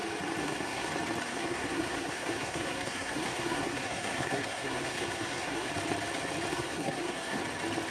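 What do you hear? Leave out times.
Sewing machine running steadily at speed, its needle stitching free-motion satin-stitch embroidery as the fabric is guided by hand.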